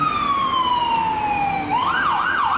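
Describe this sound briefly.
Emergency vehicle siren.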